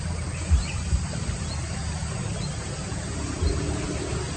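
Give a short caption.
A steady low rumble with an even hiss throughout, with a few faint, short bee-eater calls now and then.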